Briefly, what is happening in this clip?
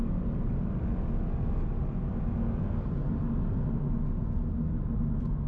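Subaru BRZ's 2.0-litre flat-four engine and tyre and road noise heard from inside the cabin while driving hard on a narrow road.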